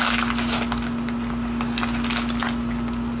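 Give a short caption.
Candy wrapper crinkling in the hands in irregular bursts.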